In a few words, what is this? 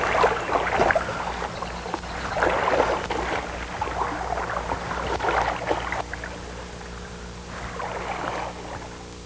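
water splashing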